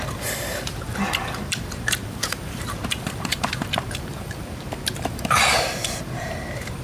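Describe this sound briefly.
Close-up mouth sounds of someone eating green banana dipped in chili salt.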